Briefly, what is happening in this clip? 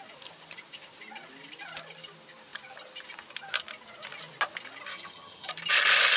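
Electric domestic sewing machine stitching fabric in short runs.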